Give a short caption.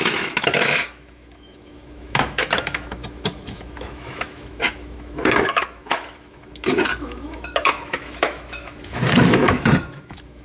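Metal hand-mixer beaters and a glass mixing bowl clinking and clattering as the beaters are handled and fitted into the mixer: a run of sharp clinks and clicks, with a faint steady hum underneath.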